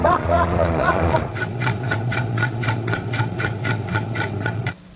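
Mechanical penny parking meter ticking as it runs down, about four ticks a second. The ticking starts about one and a half seconds in and cuts off suddenly near the end.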